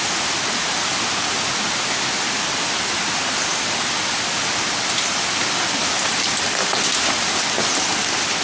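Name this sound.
hiss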